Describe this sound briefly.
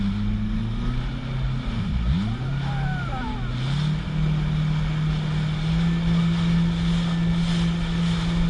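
Jet ski engine running at a steady cruising speed over a rush of water spray and wind.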